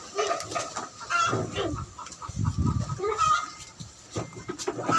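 Chickens clucking, with a few faint clicks from stainless steel toenail nippers.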